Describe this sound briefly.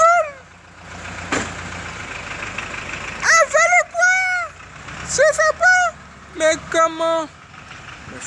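A man's voice in four short, high-pitched exclamations, with no clear words, over a steady low background rumble.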